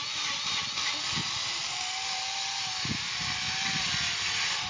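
Grinder saw, an angle grinder fitted with a small chain bar, running steadily at full speed as its chain cuts into a dead coconut palm trunk.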